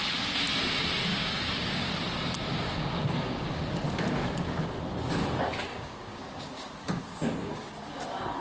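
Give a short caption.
1984 von Roll underground funicular car running in its tunnel and pulling into the upper station.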